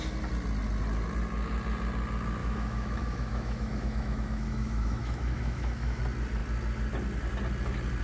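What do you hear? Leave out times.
Heavy diesel engine of earthmoving machinery running steadily under load.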